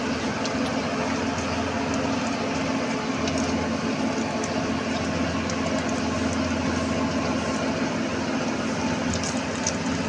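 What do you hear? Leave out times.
Steady mechanical hum of a running motor, with a few sharp clicks.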